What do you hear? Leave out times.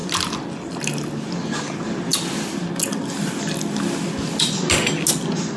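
Close-up chewing and crunching of a hard-shell taco, with scattered sharp clicks and crackles over a steady low hum.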